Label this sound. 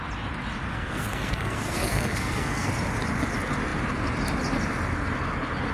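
traffic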